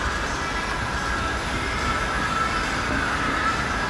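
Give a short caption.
Wind rumbling steadily on the microphone over the constant background noise of a busy street at night.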